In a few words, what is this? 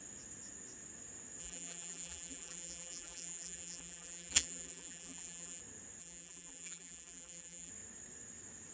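insects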